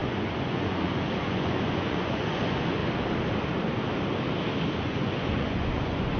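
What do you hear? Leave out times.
Ocean surf and wind on the microphone.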